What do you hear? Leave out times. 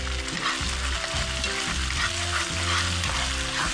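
Sauce sizzling in a frying pan while a spatula stirs and scrapes through it in repeated strokes.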